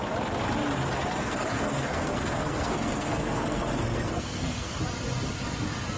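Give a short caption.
Steam traction engine standing in steam, with a steady hiss.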